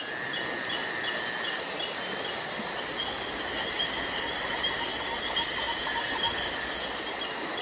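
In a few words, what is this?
insects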